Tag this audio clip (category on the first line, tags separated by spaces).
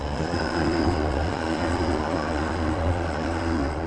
Sound effects > Vehicles
city public-transport tram